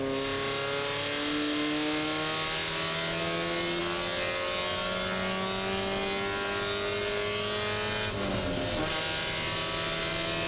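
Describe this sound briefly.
Spec Miata race car's four-cylinder engine heard from inside the cabin, pulling hard with its pitch climbing slowly.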